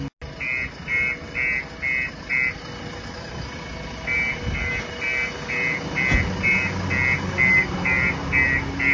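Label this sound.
warning beeper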